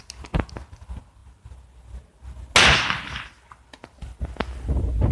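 A single firecracker bang about two and a half seconds in: a sharp crack that dies away in under a second. Before and after it come small clicks of footsteps and phone handling, growing busier near the end.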